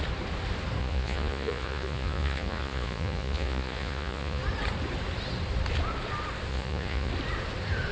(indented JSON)
{
  "title": "refrath, saaler mühle, wellenbad - refrath, saaler mühle, mediterana, wellenbad",
  "description": "soundmap: refrath/ nrw\nrefrath, mediterana - wellenbad und pumpanlage, letzte badgeräusche vor dem umbau der alten hallenanlage im juli 2008\nproject: social ambiences/ listen to the people - in & outdoor nearfield recordings",
  "latitude": "50.97",
  "longitude": "7.14",
  "altitude": "93",
  "timezone": "GMT+1"
}